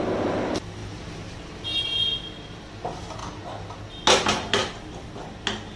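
Rasam bubbling at the boil in a steel pot, cut off after about a second and a half; then a small metal tempering pan is set down on the gas stove's steel grate, a few sharp metal knocks about four seconds in, followed by lighter clicks.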